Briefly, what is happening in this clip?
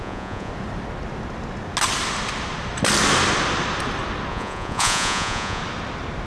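Honour guard drill: about nine sharp, irregular strikes from stamping boots and rifle drill, each ringing out with a long echo in a large marble hall.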